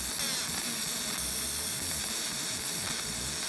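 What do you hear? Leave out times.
Galvo laser engraver marking a metal plate in a single hatch-fill pass.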